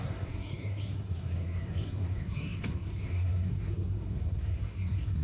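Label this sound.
bird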